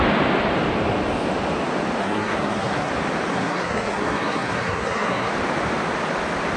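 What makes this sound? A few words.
ambient noise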